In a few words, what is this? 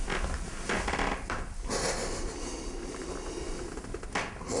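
breathing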